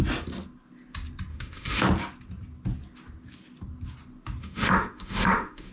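Kitchen knife cutting an onion on a wooden cutting board: separate sharp knocks of the blade on the board, one at the start, another about two seconds in, and three more about half a second apart near the end.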